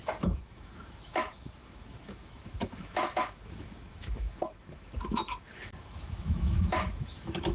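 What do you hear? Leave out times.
Irregular metal-on-metal clinks and taps around a metal lathe's tool post as the threading tool is adjusted square to the work with a thread gauge.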